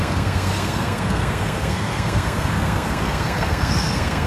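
Steady rumble of road traffic passing on a busy multi-lane road.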